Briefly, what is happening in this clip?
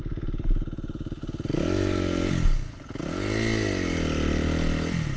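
Suzuki RM-Z250 four-stroke single-cylinder dirt bike engine heard from on the bike, revving up and down again and again as it climbs and turns on a dirt hill.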